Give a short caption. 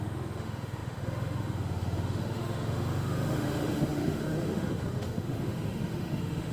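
Yamaha motorcycle's small engine running steadily at low speed, heard from the rider's seat.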